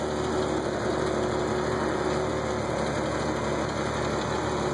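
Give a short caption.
1978 Ford Fairmont wagon's engine idling steadily.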